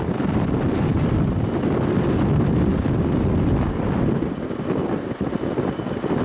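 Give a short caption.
Road and wind noise of a pickup truck carrying a camper while it drives, with wind buffeting the microphone.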